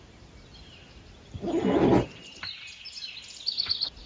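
A short animal call lasting about half a second, a little under two seconds in, followed near the end by faint, high-pitched bird chirps in the woods.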